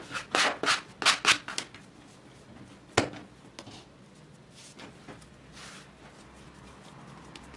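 Dough being kneaded by hand on a wooden tabletop: a quick run of five or six slaps and thumps about half a second in, one sharper knock a little later, then quieter rubbing and pressing.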